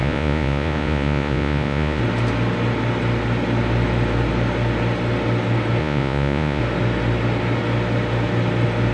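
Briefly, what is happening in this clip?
Microwave oven running with a steady low hum.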